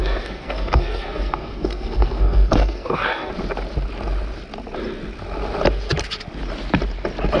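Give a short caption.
Mountain bike rolling over a rough gravel and stony trail, with wind buffeting the microphone and frequent knocks and rattles from the bike over the bumps.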